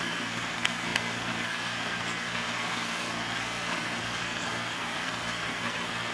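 Steady low mechanical hum with an even hiss, of the kind distant road traffic or an air conditioner makes, with two faint clicks about half a second in.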